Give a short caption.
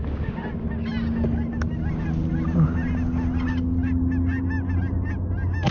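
A large flock of geese honking and calling overhead in a constant din.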